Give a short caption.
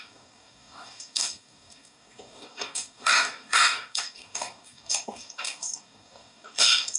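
Metal spoon scraping and clinking against a glass baking dish while scooping rice, in irregular sharp strokes, loudest in short clusters.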